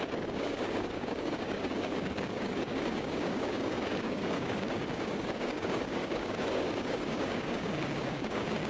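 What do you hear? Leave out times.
Steady rush of wind buffeting the microphone on a motorcycle riding at road speed, with the bike's running noise underneath.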